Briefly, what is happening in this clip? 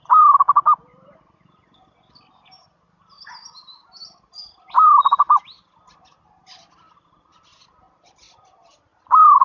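Zebra dove (perkutut) cooing.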